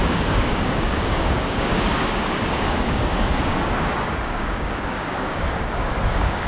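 Wind buffeting an unshielded microphone in an uneven low rumble, over the steady wash of ocean surf on a beach.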